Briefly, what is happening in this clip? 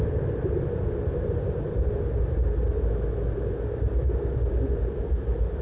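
Continuous low outdoor rumble with uneven swells in loudness.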